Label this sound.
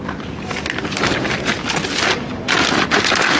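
paper envelope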